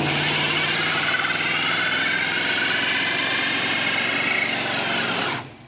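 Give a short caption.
Ford Bronco doing a burnout.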